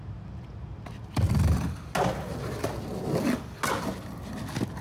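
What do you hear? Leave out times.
Skateboarding across several cuts.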